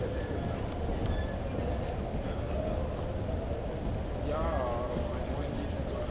Düsseldorf, airport, luggage transportation belt - düsseldorf, airport, luggage transportation belt
the sound of the luggage transportation belt. in tje distance waiting and talking travellers.
soundmap nrw - social ambiences and topographic field recordings